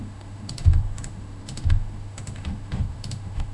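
Computer keyboard keystrokes and mouse button clicks: scattered, irregular taps, with heavier thumps about a half and one and a half seconds in.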